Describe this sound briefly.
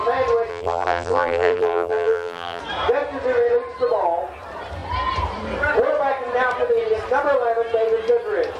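Indistinct public-address voice over outdoor stadium loudspeakers, in phrases with pauses, over a general hubbub.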